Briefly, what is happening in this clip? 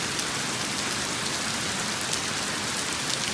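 Heavy rain falling on paved paths, grass and trees as a steady hiss.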